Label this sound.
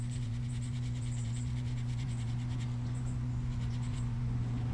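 battery sparks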